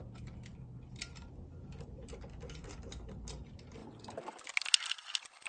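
Plastic-sheathed electrical cable rustling and scraping as it is pushed through a clamp into a metal junction box. It runs over a low rumble, with a burst of sharp clicks and scrapes over the last two seconds.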